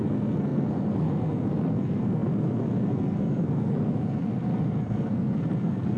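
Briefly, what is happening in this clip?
Loud, steady low rumbling roar of an atomic explosion on an archival film soundtrack.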